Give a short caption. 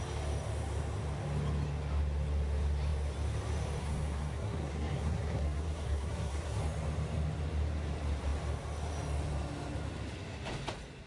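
KiHa 185 diesel railcar moving along the platform close by. Its diesel engines give a steady loud low drone over rail noise.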